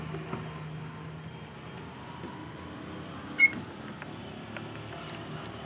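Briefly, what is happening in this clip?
Steady background hum and noise.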